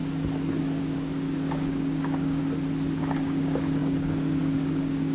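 Steady low hum on two constant pitches, with a few faint ticks.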